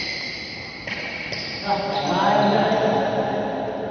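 Court shoes squeaking on an indoor badminton court during a doubles rally: several short, high-pitched squeals that start and stop abruptly. There is a sharp hit about two seconds in, and just after it a player's voice calls out for about a second.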